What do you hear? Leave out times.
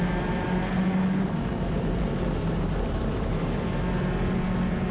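Stinger-class race car engine heard from inside the car, running hard around a dirt oval.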